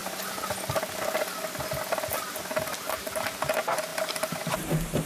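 Knife cutting along a flathead's back while it is filleted, a quiet run of small irregular clicks and scratches as the blade works through the flesh.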